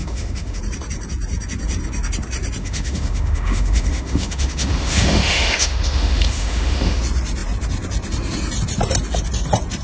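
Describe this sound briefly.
A metal callus scraper and a steel foot file scraping dry, flaking callus off a heel: a rough, repeated scratching, with a few louder strokes standing out.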